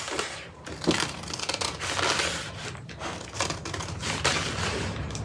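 Scissors snipping the border off a sheet of thin rice decoupage paper, with the paper crinkling as it is handled; faint and irregular.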